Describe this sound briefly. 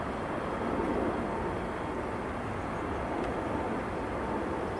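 Jet airliner engines: a steady rumble with a faint, steady whine.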